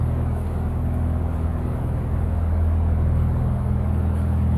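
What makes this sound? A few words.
boat engine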